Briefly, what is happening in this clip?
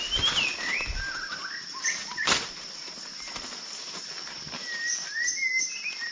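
Several wild birds chirping and trilling in a forest, short varied calls coming and going throughout, over a steady high-pitched drone.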